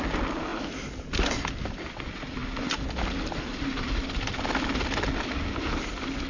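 Wind rumbling over the camera microphone and mountain bike tyres rolling on a dry dirt singletrack, with a few sharp knocks and rattles of the bike over bumps, the loudest about one and a half seconds in.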